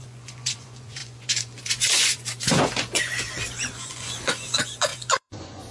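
A cat leaps at an insect on a wall: a brief scrape, then a loud thump about two and a half seconds in, followed by a few light clicks. A steady low hum runs underneath.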